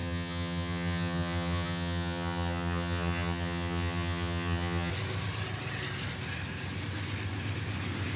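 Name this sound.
freight train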